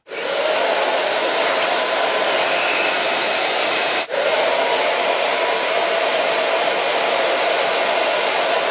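Babyliss The Pro Red hair dryer with an AC motor blowing steadily, switched on just after the start, with a short dip about three and a half seconds in.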